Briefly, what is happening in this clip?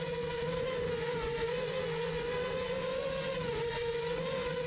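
FPV quadcopter's motors and propellers whining steadily in a hover, the pitch wavering slightly.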